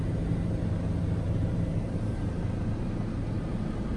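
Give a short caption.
Cabin noise of a small propeller aircraft in flight: a loud, steady drone of engine and propeller.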